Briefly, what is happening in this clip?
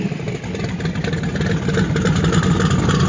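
Turbocharged pickup truck engines at full throttle on a drag strip. First a held high-rpm burnout.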